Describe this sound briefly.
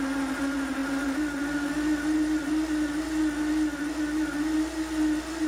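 Alpha-Otto REV Force supercharged two-cylinder two-stroke engine running at a steady speed.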